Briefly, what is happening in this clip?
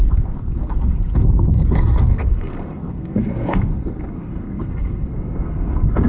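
Water slapping against a fishing kayak's hull on choppy sea, with wind buffeting the microphone as a low rumble, rising and falling in surges. A few sharp knocks and splashes are scattered through it.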